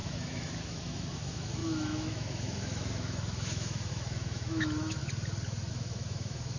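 A motor vehicle's engine running steadily with a low hum, with two short low calls about two and five seconds in.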